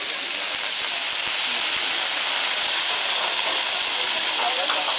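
Liquid squirted from a squeeze bottle onto vegetables on a hot teppanyaki griddle, hissing loudly as it flashes to steam. The hiss starts suddenly and holds steady.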